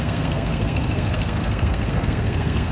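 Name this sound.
truck engine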